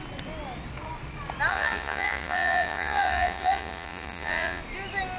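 Indistinct voices of people talking, starting about one and a half seconds in, over a steady low background rumble.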